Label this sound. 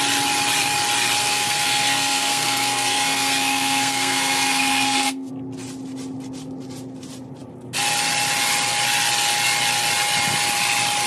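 hedge trimmer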